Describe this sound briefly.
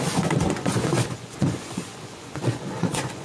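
Hands handling a cardboard shoebox: irregular rustling, scraping and taps as the box is turned over and its lid opened.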